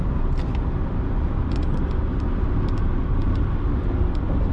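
Steady road and engine noise inside a car cruising on a freeway: a continuous low rumble, with a few faint, scattered ticks.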